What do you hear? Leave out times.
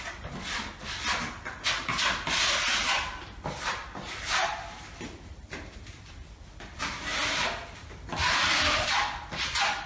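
Metal putty knife scraping and spreading filler over a painted wall panel in irregular strokes.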